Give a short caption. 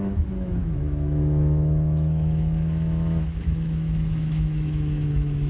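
Honda Civic Type R FK8's turbocharged 2.0-litre four-cylinder with an HKS downpipe and midpipe, heard from inside the cabin while driving.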